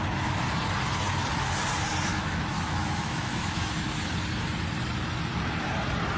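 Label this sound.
truck engine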